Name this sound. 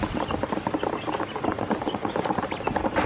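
duckling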